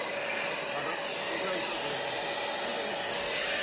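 Vacuum cleaner running steadily as its nozzle is worked across the floor, with a constant whine over the rush of air.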